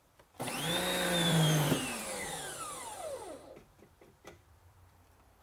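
Wall-mounted electric pressure washer switched on: its motor starts suddenly with a rising whine, runs loud for about a second and a half, then cuts off and spins down in a falling whine over a couple of seconds. A few light clicks follow.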